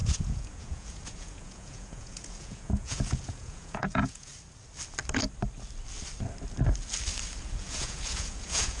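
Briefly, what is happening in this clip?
Footsteps of a hiker on a rocky, leaf-strewn mountain trail, with a few sharp knocks scattered through it.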